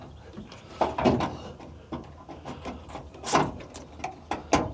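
Irregular light clicks and knocks of bolts being fitted by hand through the mounting holes of a 12-volt air-conditioner blower unit on a metal cab wall.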